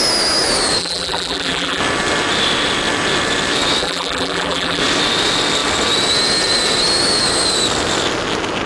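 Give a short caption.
Electric motor and propeller of a Pioneer FPV model plane heard from its onboard camera, running at high throttle as the plane takes off and climbs: a steady high whine over rushing air.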